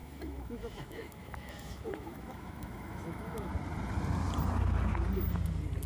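Wind rumbling on the microphone while cycling, with bicycle tyres rolling over a sandy track and faint voices. The rumble and a rushing noise grow louder about four to five seconds in.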